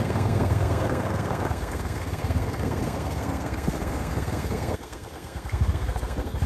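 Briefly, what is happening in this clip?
Royal Enfield Bullet motorcycle's single-cylinder engine running at low road speed, heard from the rider's seat on a rough stony track.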